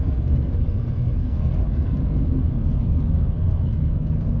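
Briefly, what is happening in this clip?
Cabin noise inside a Mitsubishi Fuso Aero Ace diesel coach driving in city traffic: a steady low engine and road rumble. The engine note rises and falls a couple of times as the coach speeds up and slows.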